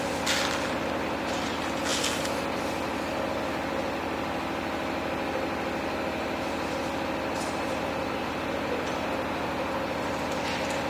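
A steady machine hum made of several even tones, unchanging throughout, with a few faint light clicks.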